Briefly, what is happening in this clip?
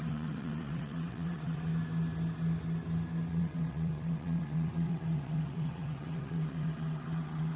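Class 170 Turbostar diesel multiple unit's underfloor diesel engines.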